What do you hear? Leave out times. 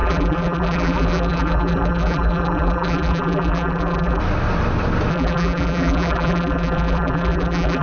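Steady, loud noise of a sportfishing boat at sea.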